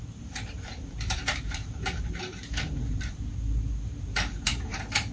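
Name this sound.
monopod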